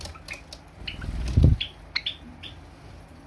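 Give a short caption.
Pet Java sparrows calling in quick runs of short, high chips, with spells of wing flapping as birds fly between perches.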